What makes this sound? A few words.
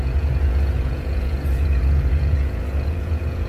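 machine hum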